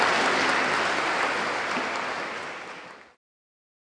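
Audience applauding, fading away and cutting off to silence a little over three seconds in.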